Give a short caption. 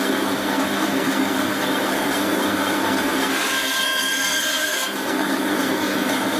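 Bandsaw running and cutting small pieces of reclaimed ash, a steady motor hum with the noise of the blade through the wood.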